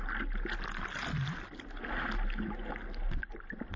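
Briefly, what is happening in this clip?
Seawater splashing and sloshing around a surfboard being paddled through the surf, heard close at the waterline, with many small sharp ticks of drops and spray and a steady low rumble underneath.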